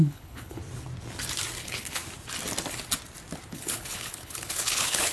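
Paper rustling and crinkling as hands handle a sheet of thin deli paper and press it flat onto a wet painted page. The rustling comes in uneven bursts, heaviest about two seconds in and again near the end.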